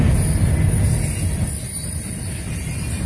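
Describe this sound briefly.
Freight cars of a long CSX manifest train rolling past close by: a steady rumble and clatter of steel wheels on the rails, with a thin high wheel squeal that comes and goes.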